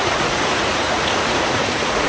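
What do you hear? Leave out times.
Steady rush of running water pouring into a rocky pool, even and unbroken.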